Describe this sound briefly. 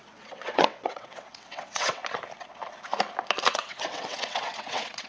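Crinkling and crackling of a Funko Mystery Mini's foil blind bag being handled and opened.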